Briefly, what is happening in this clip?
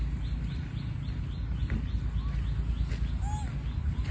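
Outdoor forest-edge ambience: a steady low rumble, with a few short chirps.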